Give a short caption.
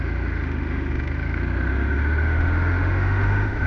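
Motorcycle engine pulling away and accelerating through the gears while being ridden at road speed. Its pitch rises and falls back at each upshift, several times over.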